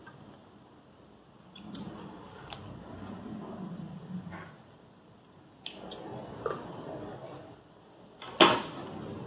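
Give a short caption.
Domestic electric sewing machine stitching in two runs.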